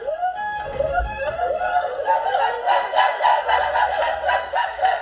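Gibbon calling: a rapid, continuous series of whooping notes that each rise and fall in pitch, about four a second, growing louder toward the middle.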